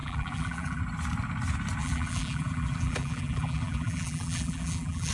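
A hoe chopping into hard, dry soil: two sharp strikes, one about three seconds in and one at the very end, over a steady low rumble.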